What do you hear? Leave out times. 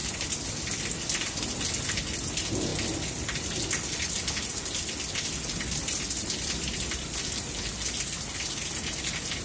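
Steady rain falling, a constant hiss dotted with many sharp drop hits.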